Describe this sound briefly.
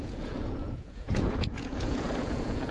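Mountain bike rolling down a dirt trail: continuous tyre noise on the dirt mixed with wind on the camera's microphone and rattling from the bike.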